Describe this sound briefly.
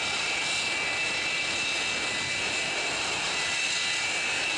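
Boeing 727-200's three Pratt & Whitney JT8D turbofan engines at taxi power: a loud, steady jet rush with a high whine over it.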